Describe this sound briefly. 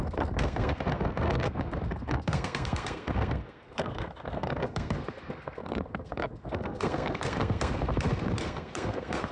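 Machine-gun fire close by: rapid shots in bursts throughout.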